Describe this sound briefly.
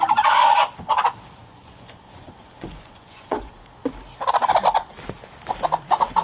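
Chickens clucking in several loud bursts of rapid calls.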